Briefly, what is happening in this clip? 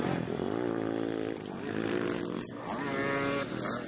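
Small motocross dirt bike engine revving as it is ridden.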